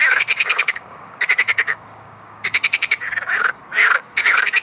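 Marsh frog croaking with its paired vocal sacs at the corners of the mouth puffed out: five or six rapid rattling calls, each a quick train of pulses lasting about half a second to a second, with short pauses between.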